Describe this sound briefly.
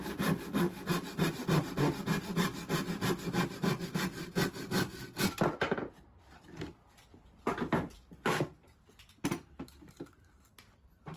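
Handsaw cutting through a 2x4 by hand in steady back-and-forth strokes, with two short pauses; it is cutting a slight taper on blocking so the piece wedges between rafters.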